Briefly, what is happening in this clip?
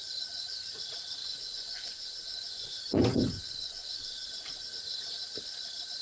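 Insects trilling steadily with a fast pulsing rhythm.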